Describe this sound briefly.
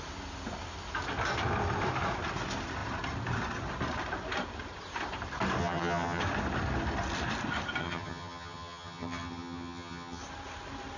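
Hitachi hydraulic excavator's diesel engine running and working up under load as it digs rocky soil.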